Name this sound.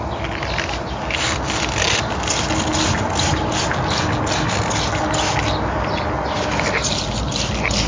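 handling rustle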